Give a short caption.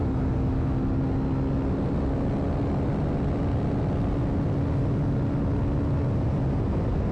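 Tuned KTM RC 390's single-cylinder engine running steadily at highway cruising speed, its pitch drifting slightly up and down, under heavy wind rush on the onboard microphone.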